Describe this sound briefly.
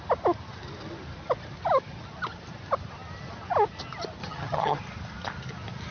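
Grey francolin giving soft, short call notes, each falling in pitch, about nine of them at irregular intervals.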